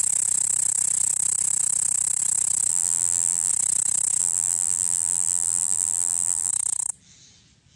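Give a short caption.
Cicada singing.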